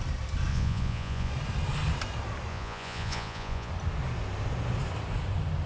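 Wind rumbling and buffeting on the microphone, with a couple of light clicks about two and three seconds in.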